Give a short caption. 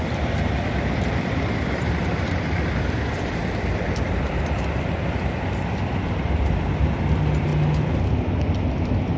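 Steady engine and traffic noise of semi-trucks running at a truck-stop fuel island.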